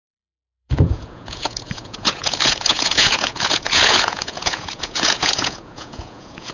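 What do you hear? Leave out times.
Foil wrapper of a Panini NBA Hoops card pack being torn open and crinkled, with the cards inside sliding against each other as they are handled.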